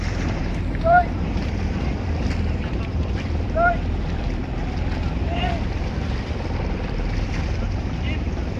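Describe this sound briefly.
Steady low rumble on the open water around an outrigger fishing boat, with distant shouted calls from the fishermen a few times.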